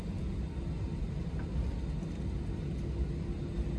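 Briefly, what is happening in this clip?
Jet airliner engines and cabin noise heard from inside the cabin, steady, with faint constant tones.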